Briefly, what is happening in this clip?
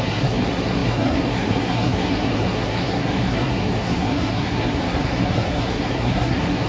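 Steady low rumble of a vehicle idling in stopped traffic, heard from inside the cabin, with street traffic around it.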